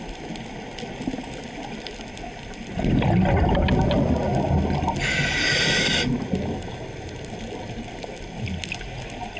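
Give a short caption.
A scuba diver breathing through a regulator underwater.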